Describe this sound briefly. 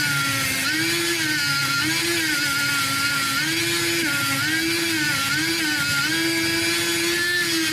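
A small cordless rotary tool spinning a brass wire wheel brush against a die-cast metal toy car body, scrubbing off the last traces of red paint. Its motor whine holds steady, with the pitch repeatedly dipping and rising as the brush meets the metal.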